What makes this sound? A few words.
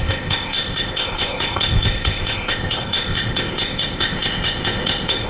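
train bell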